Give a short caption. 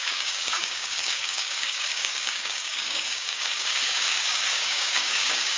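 Onions, spices and freshly added tomato pieces sizzling in hot oil in a nonstick frying pan, with a spatula stirring through them.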